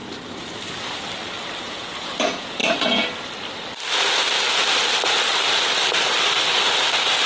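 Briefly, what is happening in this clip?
A metal masher and spoon knock and scrape against an aluminium pot as boiled potatoes are mashed with butter.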